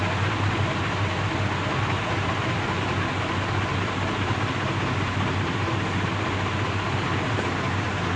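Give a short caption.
Steady, even background hiss with a low hum underneath, without any distinct events.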